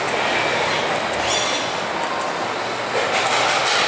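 Escalator running: a steady mechanical rumble and hiss, with a short burst of noise near the end.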